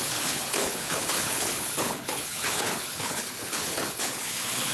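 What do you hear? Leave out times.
Radio-controlled cars driving and ramming each other on a plywood floor: a continuous rumble of small wheels on the boards, thin motor whines rising and falling, and frequent clattering knocks of plastic bodies hitting each other and the arena walls.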